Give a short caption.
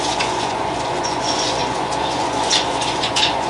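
Steady machine hum.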